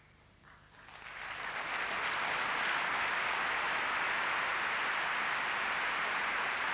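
Opera audience applauding at the end of an act. A few scattered claps swell within a second or two into full, steady applause.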